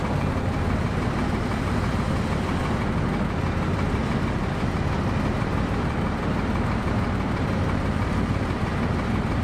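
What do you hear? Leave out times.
Heavy diesel engine of earthmoving machinery running steadily.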